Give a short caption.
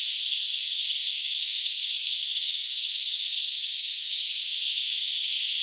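A steady, high-pitched chorus of insects, an even unbroken buzz with no pauses.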